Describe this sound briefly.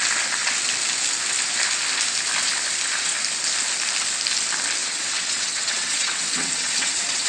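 Heavy rain pouring down and splashing on paved ground: a steady, dense hiss that holds at the same level throughout.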